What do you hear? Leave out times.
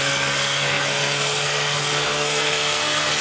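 Homemade single-seat helicopter's engine running hard with its rotor turning, a steady drone whose pitch climbs slowly as it builds power for lift-off.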